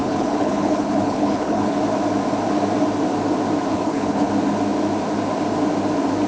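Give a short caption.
Game-drive vehicle's engine idling, a steady even hum with no change in pitch.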